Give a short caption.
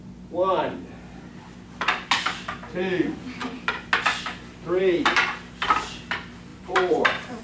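Wooden bokken knocking against each other in partner strike-and-block drills.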